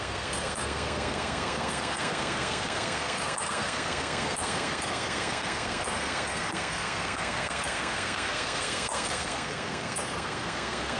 Pirita Beach Tallinn, swings and sea noise
recording from the Sonic Surveys of Tallinn workshop, May 2010